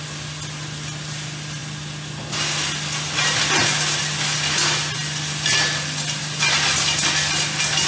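Electric charcoal crusher running: a steady low hum under a gritty crackle of charcoal being crushed and pouring out. The crackle gets louder about two and a half seconds in and then comes in surges.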